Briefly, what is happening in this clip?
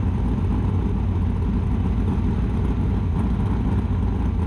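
Rock-racing buggy's engine running loud and steady at idle while the car stands still.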